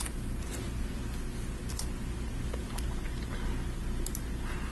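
A handful of single computer keyboard key presses, sharp separate clicks about a second apart, over a steady low hum.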